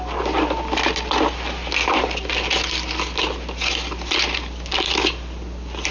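Light crinkling and rustling as a new sneaker and its attached plastic price tags are handled: a dozen or so short, irregular crackles and taps.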